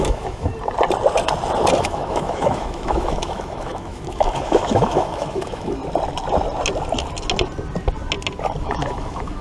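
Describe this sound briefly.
Irregular knocks, clicks and clatter of rod-and-reel handling on a small aluminium fishing boat: a conventional reel cranked, and a rod pulled from its holder and worked against a hooked catfish.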